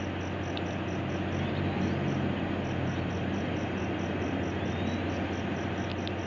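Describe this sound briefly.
Steady low engine hum, with a high, rapid pulsing trill and a few short rising chirps over it.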